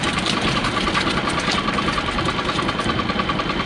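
Small fishing boat's engine idling steadily, with a faint regular ticking running through it.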